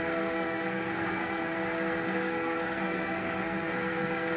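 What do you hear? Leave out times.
CNC lathe running.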